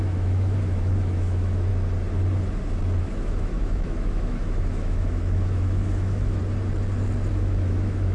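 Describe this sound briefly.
Scania K230IB bus's diesel engine (Scania DC9) running under load.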